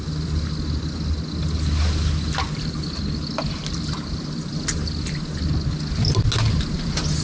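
Boat motor running with a low steady hum, and several sharp knocks, the loudest two close together near the end.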